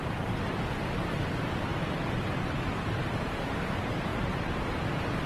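Steady, even rushing noise with no tone, rhythm or separate strokes, heaviest in the low range.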